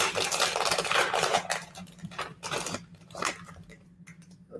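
Foil trading card pack of Illusions football being torn open and crinkled in the hands: dense crackling for about the first two seconds, then a few shorter rustles that die away.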